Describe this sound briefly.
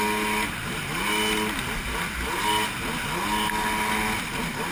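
Stand-up jet ski engine running hard, its pitch rising and falling as the throttle is worked, with water spray rushing under the hull.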